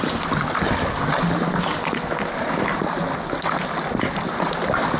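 Flowing stream water running steadily, with scattered clicks and knocks throughout.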